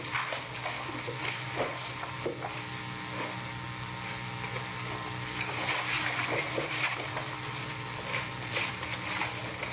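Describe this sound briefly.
Steady hiss and mains hum of an old recording, with irregular rustling and small clicks throughout.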